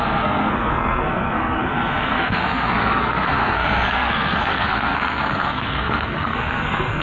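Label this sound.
trolleybus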